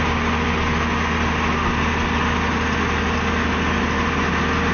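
Diesel engine of a hydraulic excavator running steadily, an even low hum with no change in speed.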